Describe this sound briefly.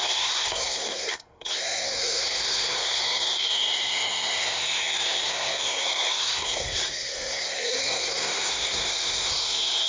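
DCA ADJZ2050i cordless drill running in drilling mode at low speed, its 8 mm metal bit cutting through a thin-walled square steel tube. The motor whines steadily, sagging slowly in pitch under load.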